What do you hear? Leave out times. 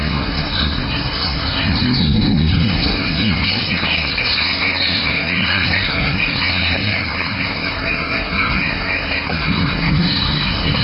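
Birds chirping and trilling over an outdoor background.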